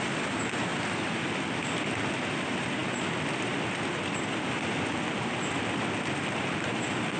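Steady rain falling on dense forest foliage, an even hiss with no break.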